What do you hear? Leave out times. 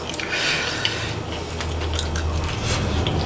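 A person biting into and chewing a mouthful of crispy roast potato.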